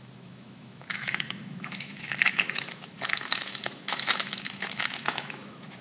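Small clear plastic bag of candies crinkling in the fingers, in bursts starting about half a second in and lasting some four and a half seconds, followed by a couple of light clicks near the end.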